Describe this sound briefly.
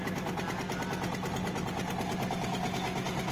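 Small wooden fishing boat's engine running steadily, with a fast, even beat.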